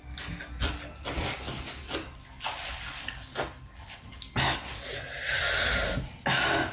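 A person eating spicy cucumber salad with octopus close to the microphone: many short chewing and slurping clicks, a longer hissing breath about five seconds in, and a louder burst of noise near the end.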